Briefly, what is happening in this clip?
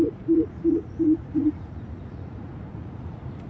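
A bird's hooting call.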